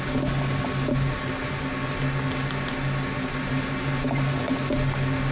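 Cooked, cheese-coated rigatoni being packed upright into a metal springform pan by hand: faint soft squishes and about five light taps, over a steady low hum.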